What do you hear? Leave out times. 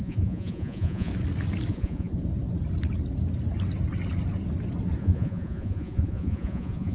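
Seawater sloshing against the foot of a concrete breakwater over a steady low rumble.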